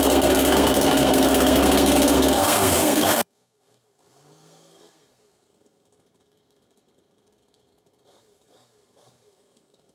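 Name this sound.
chainsaw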